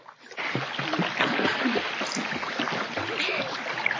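River water splashing close by as a child swims with pool noodles. The splashing starts suddenly about half a second in and cuts off shortly before the end.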